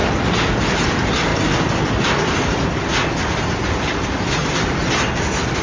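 Freight train of centerbeam flatcars rolling past, steel wheels running on the rails with a steady rumble and a clickety-clack about once a second.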